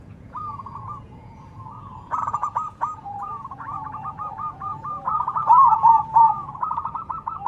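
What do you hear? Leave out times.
Zebra doves (perkutut) singing their rolling, staccato coo phrases, one bird answering another. The phrases repeat almost without pause, with a few short breaks.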